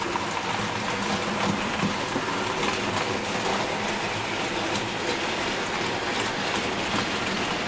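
OO gauge model goods wagons rolling along the track behind a model BR 4MT tank engine: a steady rattling wheel-on-rail noise with faint scattered clicks.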